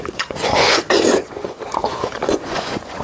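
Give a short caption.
Close-miked eating: crisp bites and wet chewing with a steady crackle of small clicks, and a few louder bites along the way.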